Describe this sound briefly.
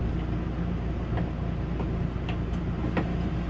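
Steady low mechanical hum of a running appliance, with scattered light clicks and knocks as a TV's metal mount is fitted onto its wall bracket.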